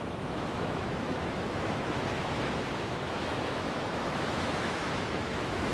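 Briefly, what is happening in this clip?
Wind rushing over the microphone: a steady noise that swells in gusts, with three stronger surges.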